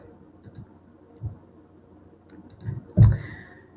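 A few computer mouse clicks, sparse and faint, with one louder click about three seconds in.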